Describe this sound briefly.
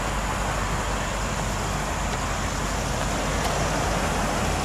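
Steady road traffic noise from a nearby highway.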